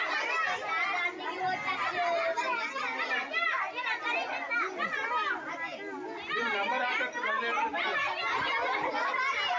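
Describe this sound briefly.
A crowd of schoolchildren all talking and calling out over each other in excited chatter.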